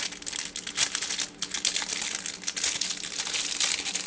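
Crinkling and rustling of crafting materials being handled, with many irregular light clicks, over a faint steady low hum.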